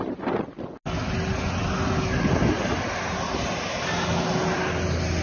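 Gusty snowstorm wind buffeting the microphone, then an abrupt cut about half a second in to a steady wind hiss with the low, steady hum of vehicle engines idling.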